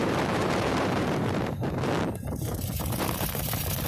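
Wind rushing over a phone microphone carried on a moving vehicle, a loud, dense rush with steady low road and engine rumble beneath. It thins briefly a little over two seconds in.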